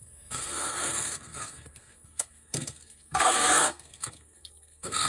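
A steel trowel scraping wet stucco mud against the hawk and the wall patch, in three strokes, the middle one the loudest and sharpest.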